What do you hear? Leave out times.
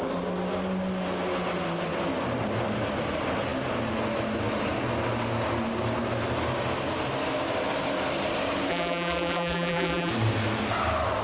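White hot farm pulling tractor's turbocharged diesel engine launching and running at full throttle as it drags the weight-transfer sled down the track.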